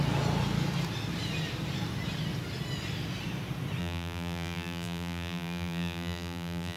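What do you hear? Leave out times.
Outdoor ambience.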